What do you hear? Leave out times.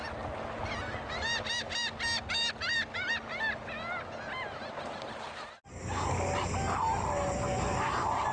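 Flock of laughing gulls calling: a string of arched single calls.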